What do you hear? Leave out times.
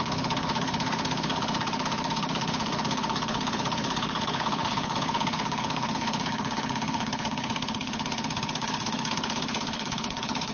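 Power hammer running steadily with very rapid, even blows, working a sheet-metal repair panel between profile dies to put curve into it.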